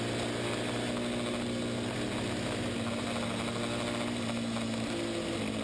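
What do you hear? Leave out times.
Racing motorcycle engine at speed on the track, close to the engine.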